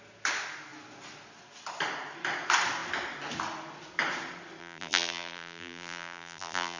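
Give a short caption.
Voices calling out during a match, with repeated sharp knocks scattered between them.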